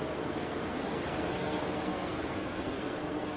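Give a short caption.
Airbus A330 jet engines at idle as the airliner taxis: a steady drone with a constant hum.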